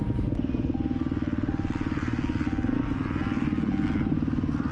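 KTM 250 SX-F four-stroke single-cylinder motocross engine running steadily at low revs as the bike rolls slowly along.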